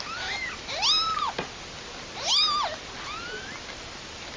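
Newborn Siamese kittens mewing: about four short, high-pitched cries that rise and fall, the two loudest about a second and two and a half seconds in, with a single sharp click in between.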